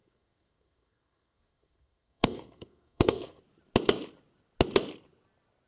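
Several hunters' shotguns firing at geese flying overhead: five loud shots roughly a second apart starting a little over two seconds in, each ringing out briefly, some with a second report close behind.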